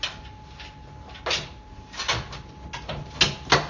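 A dog searching under a table for a hidden scent, making a series of short, irregular knocks and scuffs, loudest about three and a half seconds in.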